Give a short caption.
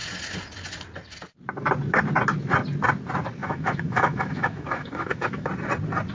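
Sanding Australian oak.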